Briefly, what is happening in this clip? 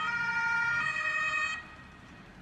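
German two-tone emergency siren (Martinshorn) on a MAN fire-service command truck.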